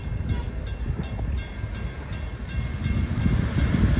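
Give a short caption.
Freight train of loaded centerbeam flatcars rolling past: a steady rumble of steel wheels on rail with regular clicking over the rail joints.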